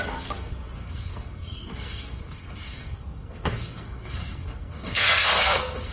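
A long-handled scraper scraping across a bare concrete floor in a few strokes, the longest and loudest near the end, as the surface is prepared for waterproofing.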